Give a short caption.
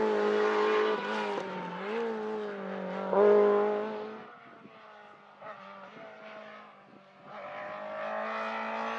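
Rally car engines revved hard, the pitch climbing and dropping through gear changes as a car drives the stage.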